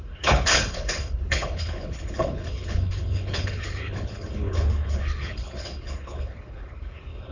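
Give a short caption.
Irregular clinks, clicks and knocks of metal hand tools, a socket wrench among them, being worked on an engine.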